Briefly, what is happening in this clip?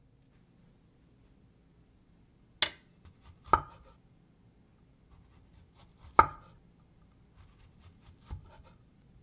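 Broad-bladed kitchen knife halving strawberries on a wooden cutting board.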